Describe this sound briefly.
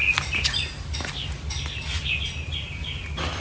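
Small birds chirping and calling, with short repeated chirps and a few gliding whistles.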